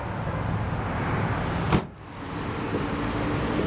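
Chevrolet Silverado's Vortec 5.3-litre V8 idling steadily, with one sharp knock about halfway through.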